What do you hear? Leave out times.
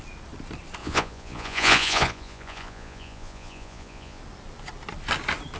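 Hot Wheels blister packs on cardboard cards crinkling and clacking against each other as a hand flips through them in a plastic tub. It comes in bursts.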